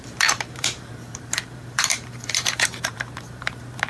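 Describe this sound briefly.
Small plastic parts of a MiniVerse miniature toy appliance clicking and tapping together as they are handled and pushed to snap on. The clicks are sharp and irregular, with a few louder ones.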